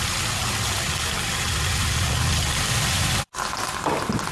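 Snow peas sizzling in a wok over a gas burner: a steady hiss with a low rumble beneath it. After a cut about three seconds in, the sizzle is quieter and a metal spoon clicks and scrapes against the wok.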